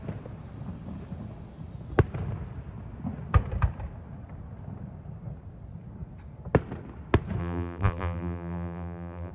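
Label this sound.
fireworks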